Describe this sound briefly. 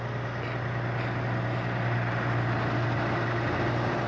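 Semi-truck diesel engines: a tractor-trailer with a livestock trailer rolling past.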